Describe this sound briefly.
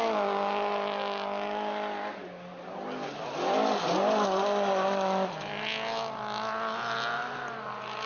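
Rally car engines at full throttle, the pitch climbing and dropping with each gear change as the cars pass.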